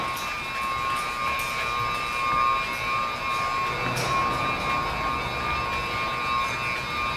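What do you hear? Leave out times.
Sapporo Tozai Line subway train standing at the platform with its doors open, its equipment giving a steady hum with high, pulsing tones over a low rumble.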